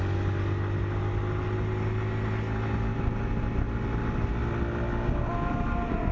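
Motorcycle engine running steadily at cruising speed, heard from the rider's seat, with wind and road noise over it; the engine note steps up slightly near the end.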